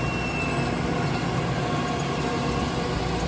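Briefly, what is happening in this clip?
Diesel engine of a Claas Tucano 440 combine harvester running steadily as the machine drives off.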